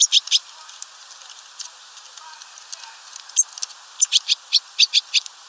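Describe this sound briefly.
European goldfinches at a sunflower-seed feeder: short, sharp, high ticks and chirps in quick irregular clusters of a few at a time, with brief pauses between.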